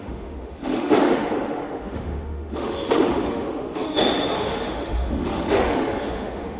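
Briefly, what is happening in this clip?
Squash rally.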